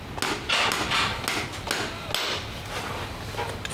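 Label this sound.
hammer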